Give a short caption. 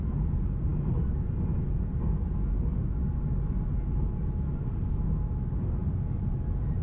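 Bangkok MRT Yellow Line monorail train running, heard from inside the car.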